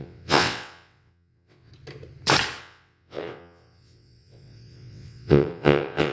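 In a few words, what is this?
nail gun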